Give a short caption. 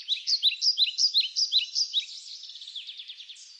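Small songbird singing: two bouts of quick, repeated chirping notes.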